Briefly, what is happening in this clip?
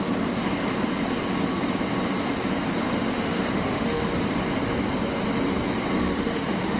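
A Freightliner freight train's wagons rolling steadily past on the rails, a constant rumble with faint, brief high squeals from the wheels.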